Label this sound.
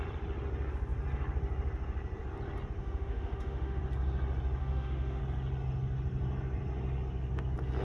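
engine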